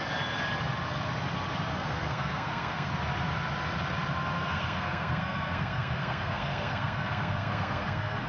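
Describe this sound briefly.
Super Puma helicopter running on the ground, rotors turning.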